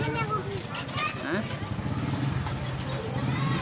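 Brief, fairly quiet bits of talk from a young child and others, a short phrase early on and a quick rising call about a second in, over a steady low background hum.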